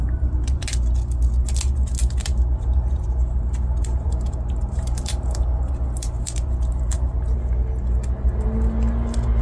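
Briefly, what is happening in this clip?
Prairie dogs gnawing and crunching nuts, with irregular sharp crunches and cracks of shell, over a steady low hum.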